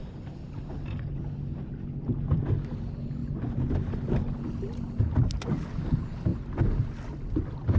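Bass boat on open water: wind on the microphone and water slapping the hull, over a steady low hum, with several sharp knocks in the second half.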